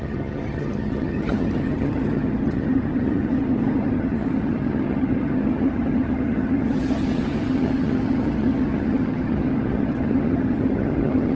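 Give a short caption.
An 81-717-series metro train pulling out of the station and accelerating: a steady rumble.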